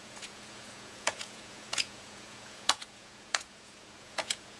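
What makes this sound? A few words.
playing cards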